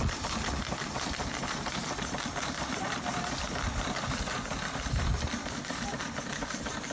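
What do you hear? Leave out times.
Antique toy vertical live-steam engines, three Schoenner and a Carette, running together. Their pistons and flywheels make a fast, even clatter, with a hiss of escaping steam. A few short low thumps come and go.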